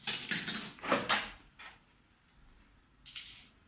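Handling noise as a flat-screen TV and its plastic stand legs are shifted on a cardboard box: a quick run of scrapes and knocks in the first second and a half, then a short scraping slide a little past three seconds.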